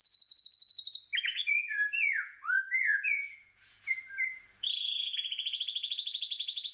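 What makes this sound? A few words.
bird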